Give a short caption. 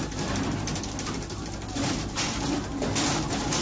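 Fishing boat's engine running steadily under rushing spray, with many sharp knocks and slaps as tuna are jerked out of the water on poles and land on the deck.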